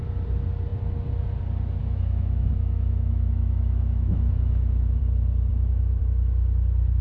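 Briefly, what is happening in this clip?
Brabus-tuned Mercedes-Benz CLS engine idling steadily with a low rumble.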